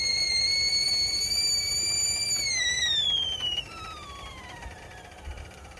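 Stainless stovetop whistle kettle on a gas hob whistling loudly at the boil. About three seconds in the whistle glides down in pitch and dies away as the burner is turned off.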